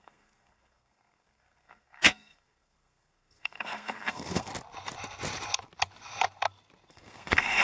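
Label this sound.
rustling leaves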